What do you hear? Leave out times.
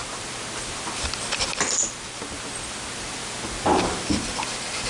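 A puppy scrambling about at play: scattered light taps and scuffles.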